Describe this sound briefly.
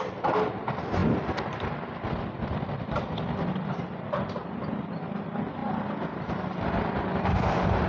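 A cat crunching dry kibble close up, with scattered sharp crunches over a steady low hum of background noise.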